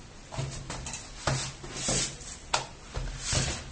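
Soft, irregular swishes and light pats of hands folding and smoothing a thin, oiled sheet of filled katmer dough on a countertop.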